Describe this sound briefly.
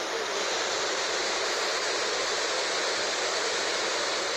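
Murchison Falls on the Nile: the steady, even rush of a large waterfall pouring into its gorge.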